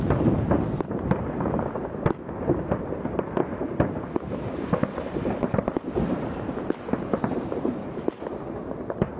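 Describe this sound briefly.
Aerial firework shells bursting all around: a dense, unbroken run of bangs and crackle, many overlapping, with no let-up.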